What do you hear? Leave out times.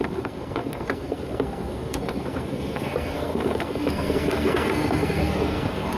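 Noise of riding a bicycle.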